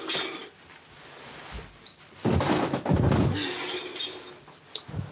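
Handling noise from the camera being moved against clothing: a loud rustle about two and a half seconds in, then a few light knocks near the end.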